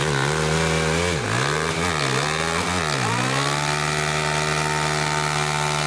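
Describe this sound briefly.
Sport quad's engine revving hard under a rider spinning and sliding it on dirt, ending in a burnout. The revs rise and fall repeatedly.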